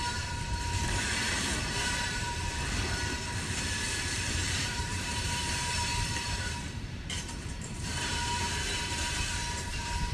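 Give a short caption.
Loaded rock hopper cars rolling past on the rails.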